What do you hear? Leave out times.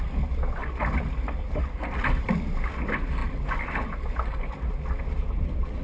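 Wind buffeting the microphone and water rushing and splashing past the bow of a Weta trimaran sailing fast.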